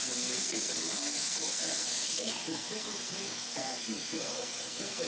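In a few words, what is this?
faucet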